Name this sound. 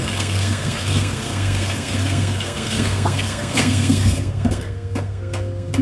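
water tap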